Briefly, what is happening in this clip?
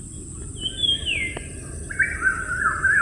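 Birds calling and chirping in short repeated phrases, fast trills and quick upward-sliding notes, over a steady high-pitched hiss.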